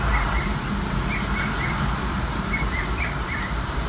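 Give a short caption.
Birds chirping in many short, scattered chirps over a faint, steady low rumble.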